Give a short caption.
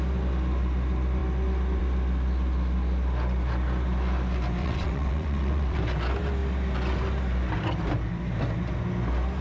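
Bobcat T590 compact track loader's 66 hp Tier 4 diesel engine running steadily as the machine drives and turns on its rubber tracks, with a wavering whine over the drone.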